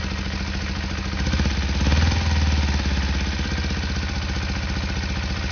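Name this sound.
motorcycle engine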